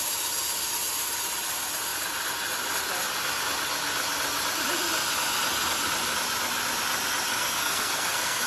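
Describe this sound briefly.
Band sawmill running with a steady, unbroken mechanical noise.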